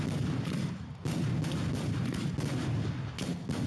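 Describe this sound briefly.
Daylight fireworks fired from ground batteries: a dense barrage of loud explosions, bang after bang, with only short lulls between clusters.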